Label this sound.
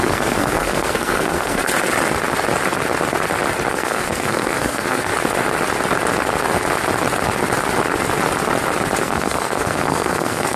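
rain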